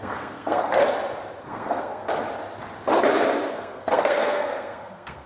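A racketball rally: the hollow rubber ball smacks off the racket strings and the court walls about once a second, sometimes two hits close together, each hit ringing out in the court's echo.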